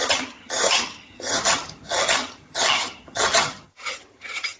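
Kitchen knife cutting a red onion on a wooden cutting board: regular slicing strokes about two a second, turning to quicker chopping about four seconds in.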